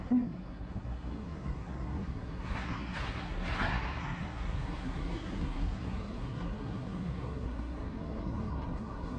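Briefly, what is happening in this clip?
5-ton electric forklift truck running, heard from its cab: a steady low hum with a few sharp knocks and clunks as it handles the load.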